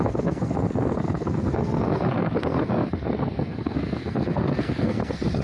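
Strong wind buffeting the microphone in irregular gusts, over the rush of rough sea breaking along an oil tanker's hull.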